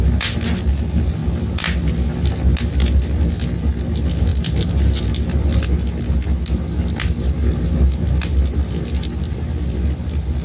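Wood campfire crackling with scattered sharp pops, the loudest about half a second and nearly two seconds in, over a steady low rumble and the continuous high trill of crickets chirping.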